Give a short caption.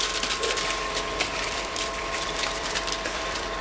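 Concrete pump and transit mixer truck running steadily while pumping concrete, with a steady mechanical whine that shifts in pitch a few times.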